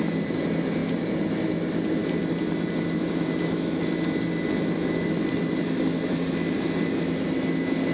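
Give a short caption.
Boeing 767-300's turbofan engines at takeoff thrust, heard from inside the cabin through the takeoff roll and liftoff: a loud, steady rushing noise with a high whine held throughout.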